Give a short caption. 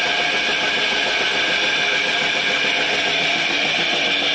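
Briquette-making machine running steadily: a 5 hp electric motor belt-driving the extruder, giving an even mechanical drone with several held tones and no change in speed.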